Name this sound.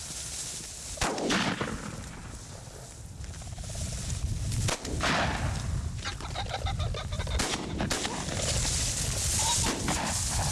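shotgun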